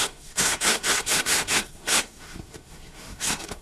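A sharpened tube worked back and forth into a block of aquarium filter foam, cutting a hole: short rasping strokes, about four a second, then a pause of about a second and two more strokes near the end.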